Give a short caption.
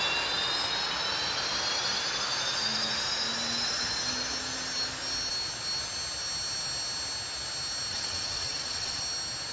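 Lycoming T55-L-7C turboshaft engine spooling up.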